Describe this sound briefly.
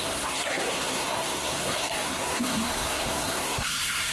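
Water from a handheld shower head running into a plastic tub of water: a steady splashing hiss with a few small splashes.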